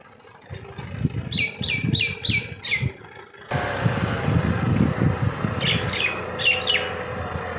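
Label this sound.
birds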